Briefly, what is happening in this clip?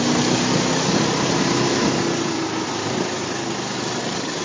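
Quad bike engine running while the bike is ridden along.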